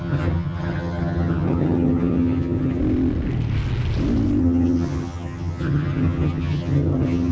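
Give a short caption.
Motocross dirt bike engine heard from on board, revving up and falling off again and again as the rider works through the gears, over a steady wind rush on the microphone.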